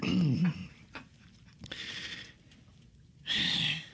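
A brief bit of a man's voice at the start, then quiet room tone with a short breathy sound near the end.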